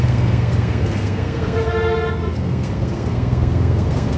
Montreal: Ave du Parc: Beaubien to Bernard (bus) - Ave du Parc: Beaubien to Bernard (bus)
equipment used: zoom h2
I sat on a bus that squeaked like crazy.